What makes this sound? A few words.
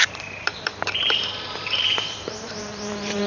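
mortar and pestle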